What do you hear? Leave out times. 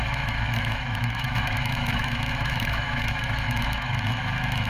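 Coleman CT200U mini bike's 196cc single-cylinder four-stroke engine running steadily during a ride.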